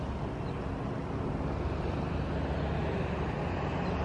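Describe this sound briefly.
Road traffic on the adjoining street.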